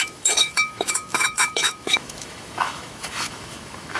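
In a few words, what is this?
frying pan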